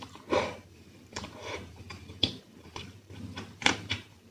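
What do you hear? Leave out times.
Close-miked eating sounds: chewing and wet mouth smacks of rice and chicken curry eaten by hand. They come as short, separate smacks at irregular gaps.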